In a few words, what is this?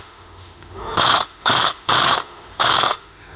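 airsoft rifle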